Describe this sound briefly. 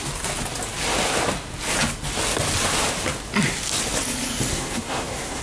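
Packing being handled: bubble wrap, plastic sheeting and cardboard rustling and crinkling as a heavy amplifier chassis is worked out of its box, with several sharp crackles.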